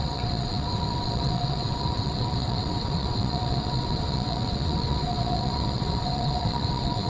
福州山公園, Da'an District 台北市 - Park night
In the park, Sound of insects, Traffic noise
Zoom H2n MS+XY